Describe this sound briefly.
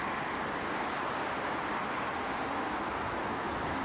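Steady city traffic and road noise from a car driving in slow, dense multi-lane traffic.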